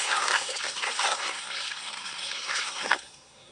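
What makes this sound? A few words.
water splashing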